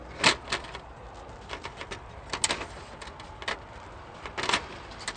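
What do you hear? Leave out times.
Romex electrical cable being pulled by hand through a hole in vinyl soffit, with irregular short scrapes and clicks as the cable drags and the soffit panels knock.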